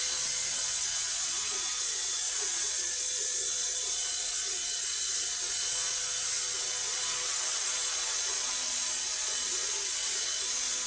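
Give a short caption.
Small electric indoor RC helicopter's rotor motor spinning up.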